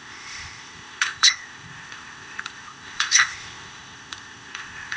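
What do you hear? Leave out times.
Buttons on a FITFORT 4K action camera being pressed, each press a short clicking beep. A few presses come spaced apart.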